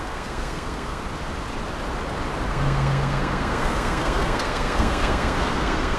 Recordings in a Fatsia, Malvern, Worcestershire, UK - Wind Storm
Overnight wind storm recorded inside a leafy shrub for protection. I used a Mix Pre 6 II with 2 Sennheiser MKH 8020s.
England, United Kingdom, 4 April 2021, 23:00